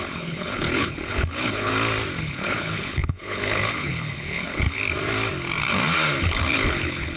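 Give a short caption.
Racing quad (ATV) engine revving up and down as the throttle is worked, heard from the rider's helmet, with wind noise on the microphone and frequent short knocks from the rough track.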